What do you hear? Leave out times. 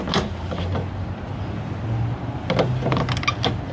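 Clicks and knocks from the diesel fuel filler flap in the driver's door jamb of a Mercedes 4x4 Thor Tranquility camper van as it is worked by hand and shut.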